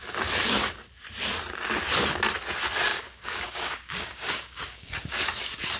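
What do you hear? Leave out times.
Hands sweeping scattered fish-food pellets across a woven tatami mat: repeated short scraping, rustling strokes.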